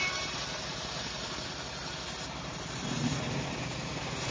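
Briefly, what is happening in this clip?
Homemade band sawmill running and ripping a teak board lengthwise, a steady grinding saw noise with the blade cutting through the wood.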